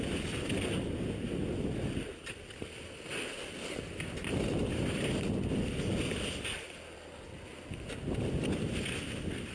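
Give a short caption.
Wind rushing over the microphone of a skier's head-mounted camera during a downhill run on groomed snow.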